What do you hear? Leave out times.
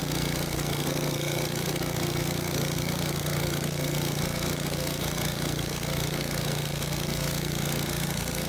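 Two-stage gas snow blower running steadily, its single-cylinder engine and auger working through snow.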